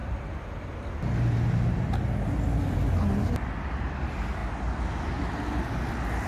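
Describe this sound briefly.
Road traffic on a busy multi-lane road: a steady rush of cars and trucks passing.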